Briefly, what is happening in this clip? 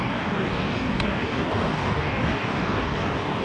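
Jet engines of a British Airways Boeing 787 Dreamliner, Rolls-Royce Trent 1000 turbofans, running as the airliner rolls along the runway. The jet noise is a continuous, steady rush.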